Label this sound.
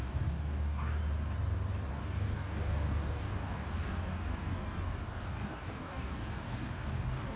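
traffic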